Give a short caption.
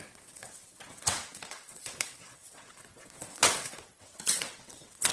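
Paper gift bag rustling and crinkling as a hand rummages inside it and pulls clothing out: a few separate sharp rustles.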